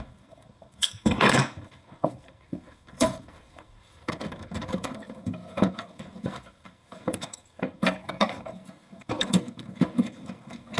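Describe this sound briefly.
Workbench handling sounds while a small submersible pump is fitted into a plastic parts washer tub: irregular clicks, knocks and rattles of metal fittings and tools against plastic, with an adjustable wrench working on the pump's brass fitting.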